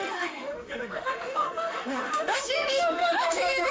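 Several people chattering and talking over one another at once, no single voice clear, getting louder in the second half.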